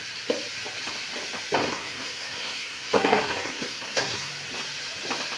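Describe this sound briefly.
Metal spatula stirring and scraping chopped tomatoes, onions and ginger-garlic paste as they fry in oil in a metal kadai. A steady sizzle runs underneath, broken by several sharp scrapes of the spatula against the pan.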